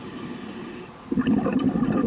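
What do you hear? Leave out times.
Scuba diver breathing through a regulator underwater. A soft hiss of inhalation comes first.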